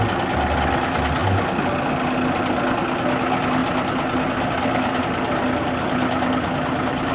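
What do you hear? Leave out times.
Blue Bird school bus engine running at low speed, a steady hum with an even note, as the bus is slowly maneuvered.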